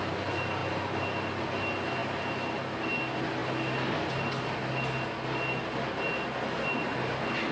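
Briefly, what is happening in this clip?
Kubota DC-70 combine harvester's diesel engine running steadily as the machine is driven and turned, with a warning beeper sounding over it in a regular, evenly spaced pattern.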